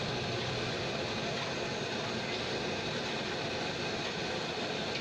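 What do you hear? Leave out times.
A large wok of nasi goreng being stir-fried over a burner: a steady rushing noise of flame and sizzling, with the metal spatula scraping and tossing the rice.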